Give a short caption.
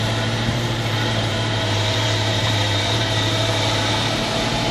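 Diesel engine of an Atlas 1704 HD tracked excavator running steadily under varying load as its grab arm works.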